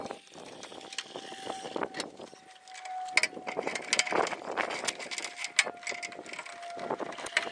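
Scattered clicks, taps and scrapes of wires and a screwdriver being worked inside a metal breaker panel, with a faint steady tone in the background that slowly sinks in pitch.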